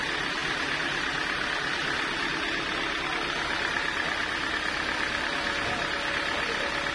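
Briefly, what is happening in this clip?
Band sawmill machinery running steadily between cuts, a constant hum with a faint high whine.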